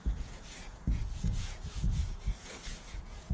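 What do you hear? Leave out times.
Felt tip of a paint marker rubbing and scratching over a hard plastic bin lid as a tag is written in quick strokes, with dull low knocks throughout as the hand and marker press on the lid.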